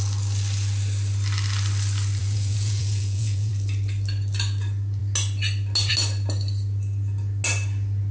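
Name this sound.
rice pouring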